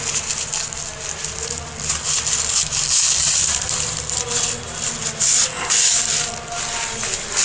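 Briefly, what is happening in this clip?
Plastic-bag yarn crinkling and rustling in irregular bursts as it is pulled through and hooked into a crocheted plastic doormat, over a steady low hum.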